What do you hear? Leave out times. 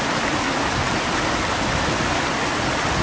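Steady rush of a mountain stream running over rocks.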